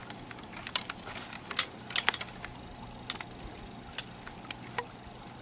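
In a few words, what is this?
clicks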